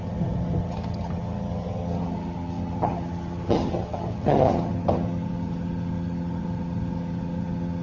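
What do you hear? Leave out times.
Steady low electrical mains hum from powered plant equipment and lighting.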